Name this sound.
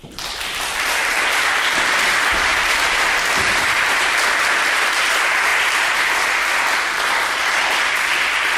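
applause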